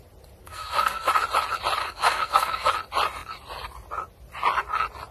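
A spoon stirring a chilli-flake sauce in a small pan, making rapid, rhythmic scraping strokes. The stirring starts about half a second in, pauses briefly, and picks up again for a few strokes near the end.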